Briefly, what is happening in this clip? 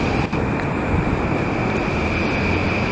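Commuter electric train standing at a platform with its doors open: the steady hum of its onboard equipment, with a steady high-pitched tone running through it.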